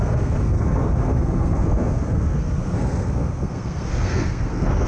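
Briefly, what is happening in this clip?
Wind buffeting the microphone over the steady running of a motor scooter's engine while riding.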